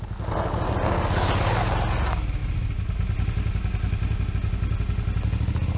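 2008 Suzuki V-Strom 650's 645 cc V-twin engine, through a Delkevic exhaust, running on a gravel road, with a rush of gravel noise about half a second in. It then runs steadily at low revs with an even beat.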